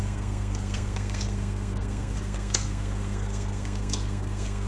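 Tarot cards being dealt from the deck and laid down on a glass tabletop: scattered light clicks and taps, the sharpest a little past halfway, over a steady low hum.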